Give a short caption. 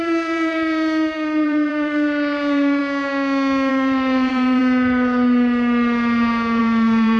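Federal Signal STH-10A electromechanical warning siren sounding its daily noon test.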